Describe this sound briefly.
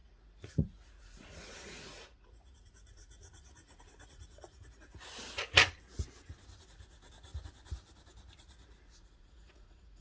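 Colored pencil shading on paper: quiet scratchy strokes that come and go, with a few sharp taps scattered through.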